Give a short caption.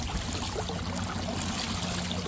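Water trickling and splashing along a kayak hull under way, over the steady low hum of an electric trolling motor.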